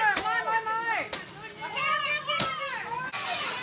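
A stick whacking a paper piñata, three sharp hits about a second apart with the last one the loudest, among children's high-pitched shouting and squeals.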